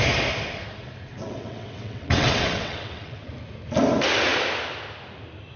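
Three loud clanging impacts of a loaded barbell and its weight plates, about two seconds apart, each ringing out and echoing in a large hall.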